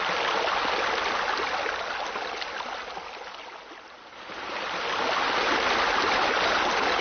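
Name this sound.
fountain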